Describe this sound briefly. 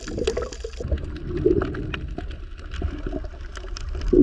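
Underwater sound of a diver among reef rocks: gurgling air bubbles.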